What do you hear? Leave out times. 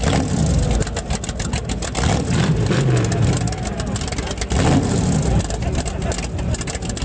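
V8-engined custom motorcycle running while stationary and revved in place.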